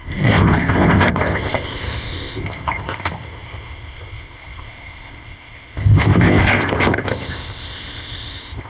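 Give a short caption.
A scuba diver breathing through a regulator underwater.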